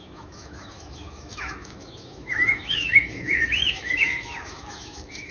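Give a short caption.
A songbird singing in short, quick warbling phrases, three or four bursts with pauses between them.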